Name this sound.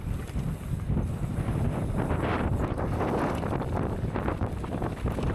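wind noise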